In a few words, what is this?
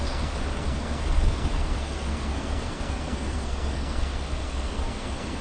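RC car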